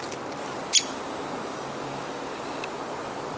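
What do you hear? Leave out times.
A man whistling to call birds to the seed on his outstretched hand.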